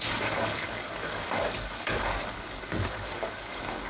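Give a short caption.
Mutton curry bubbling hard in a karahi pan on high flame, a steady hiss of boiling and frying as the water cooks off.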